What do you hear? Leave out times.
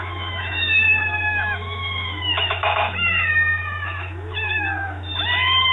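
Cats meowing in a cat video played back through a small speaker: many short meows, one after another, rising and falling in pitch, over a steady low hum.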